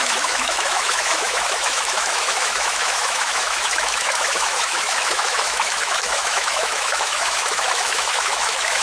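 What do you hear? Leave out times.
Shallow stream riffle running over rocks close to the microphone.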